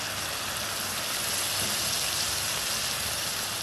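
Shredded chicken with onions and capsicum sizzling steadily as it fries in an iron karahi.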